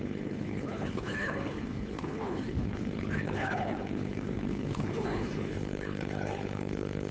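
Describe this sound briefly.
A long tennis rally on a grass court.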